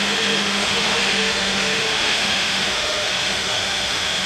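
Steady whirring hum of a camera drone's motors and propellers in flight, with a constant hiss and a faint hum that wavers slightly in pitch.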